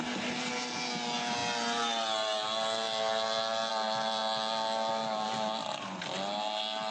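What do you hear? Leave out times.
15 hp outboard engines on racing longboats running.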